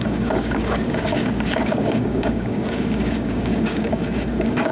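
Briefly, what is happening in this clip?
Hand-cleaning around the refrigerator water dispenser's rubber flap door and nozzle: irregular scratchy rubbing and scraping with sharp little clicks and taps against the plastic, over a low steady hum.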